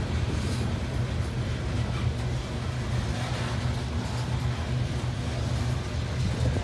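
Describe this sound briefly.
Coal hopper cars of a freight train rolling past on the rails, a steady low rumble of wheels on track.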